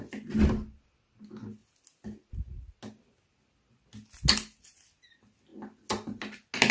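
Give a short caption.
Irregular clicks, knocks and rubbing as gloved hands and a pointed tool work a cordless hair clipper's plastic housing, prising the battery pack out.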